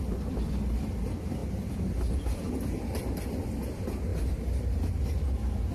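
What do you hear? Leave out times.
Narrow-gauge park train running along the track, heard from on board: a steady low rumble with irregular clicks of the wheels over the rail joints.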